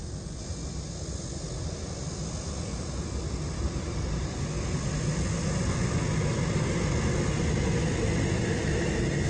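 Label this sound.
train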